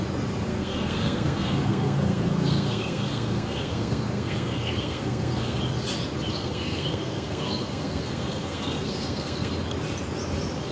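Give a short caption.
Small birds chirping on and off over a steady low background hum.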